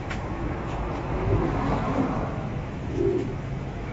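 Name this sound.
dove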